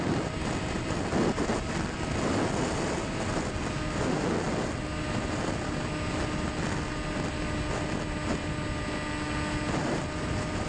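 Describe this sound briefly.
Electric motor and propeller of a Quanum Observer FPV plane droning steadily in cruise at part throttle, heard from on board with a rush of air over the airframe.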